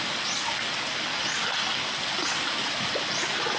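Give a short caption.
Water trickling and lapping around a canoe as it glides along a flooded channel, with scattered drips and small splashes.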